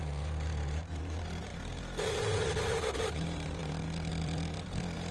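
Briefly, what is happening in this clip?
Small electric motor running steadily in a homemade mini generator that is lighting an LED panel: a low, even hum.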